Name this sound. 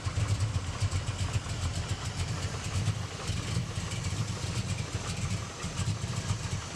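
car engine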